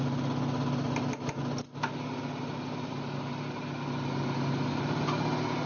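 Metal lathe running with a steady hum, with a brief dropout and a few clicks about two seconds in.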